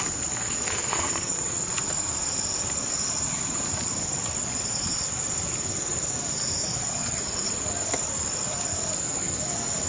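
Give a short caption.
Insects calling: a steady high-pitched drone.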